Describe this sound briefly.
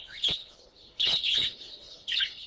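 A group of budgerigars chirping and chattering in short, quick, high calls, with sharp clicks between them.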